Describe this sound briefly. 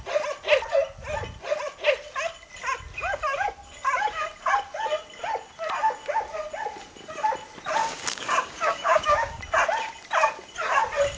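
A pack of hunting hounds baying and yelping rapidly on a wild boar.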